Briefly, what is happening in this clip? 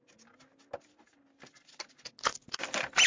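A drill spinning a wire cup brush against the rusty steel frame rail.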